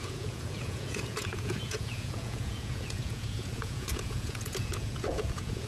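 Light clicks and crackles of a plastic drink bottle being handled, over a steady low rumble.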